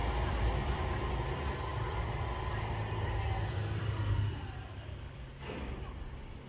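Passenger ferry's engine running under way with a low rumble and water wash, then easing off about four seconds in, its note falling and the level dropping.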